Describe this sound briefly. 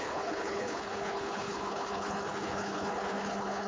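Wood-Mizer bandsaw sawmill running, its saw head travelling along a log with the band blade cutting: a steady, loud machine hum with a constant tone.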